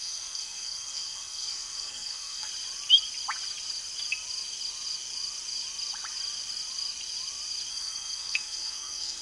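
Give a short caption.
Night chorus of crickets and other insects with a steady high trill.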